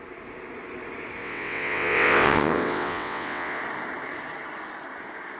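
A vehicle passing by: a rushing noise that swells to a peak about two and a half seconds in, then fades slowly.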